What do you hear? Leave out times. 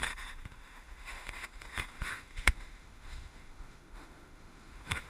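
Snowboard sliding and scraping over packed snow, with wind rushing across the camera microphone.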